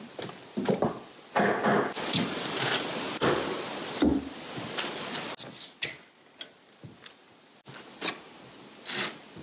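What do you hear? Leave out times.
Power drill run in several short bursts.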